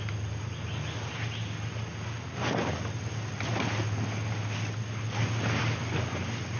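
Large black camping tarp being unfurled and shaken out, the fabric giving a loud sharp snap about two and a half seconds in, a smaller snap a second later, and softer rustling after. A steady high insect drone runs underneath.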